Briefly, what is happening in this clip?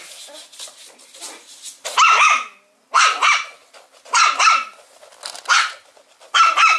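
A small puppy barking in play.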